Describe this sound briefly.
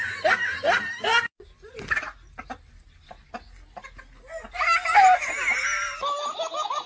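People laughing hard in pulsing bursts.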